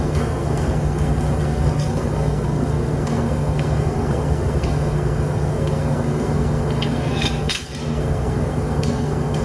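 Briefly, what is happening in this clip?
Steady low hum of ship's engine-room machinery, with scattered light metallic clinks and taps as hydraulic jack tools are fitted onto a steel connecting rod's studs.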